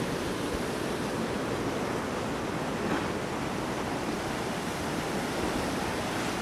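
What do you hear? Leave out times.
Surf breaking on a rocky shore below, a steady even rushing.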